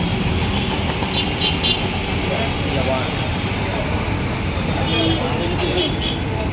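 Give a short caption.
Steady low rumble of busy street-side background noise, with faint voices talking in the distance.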